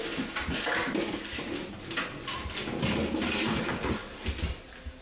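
Puppies playing on a tile floor, with scattered clatters and scrapes as an empty plastic jug is knocked and pushed about and small claws scrabble on the tiles.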